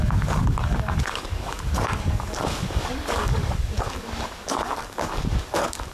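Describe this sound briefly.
Footsteps of a person walking over dirt and scattered wood chips, an irregular series of crunches and scuffs.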